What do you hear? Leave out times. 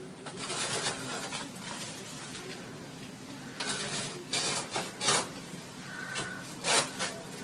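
Hand saw cutting into a small tree trunk.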